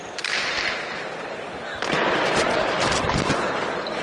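Jai alai pelota cracking against the fronton walls during a rally: several sharp, echoing hits, a loud one about half a second in and the loudest about two seconds in, then quicker smaller hits.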